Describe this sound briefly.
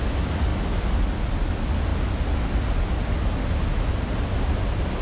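Athirappilly Falls in monsoon flood: a steady rush of a large volume of falling water, unbroken and loud, with a deep low rumble underneath.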